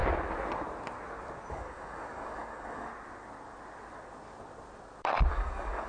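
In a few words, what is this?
anti-tank weapon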